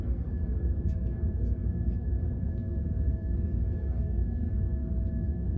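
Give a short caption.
Steady low room hum with a faint, even, high whine. A few faint ticks and soft rustles come from hair being handled and twisted by hand.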